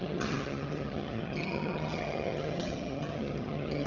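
Badminton hall ambience: several sharp knocks of rackets hitting shuttlecocks and short squeaks of court shoes from play on nearby courts, over a steady background of voices, echoing in the large hall.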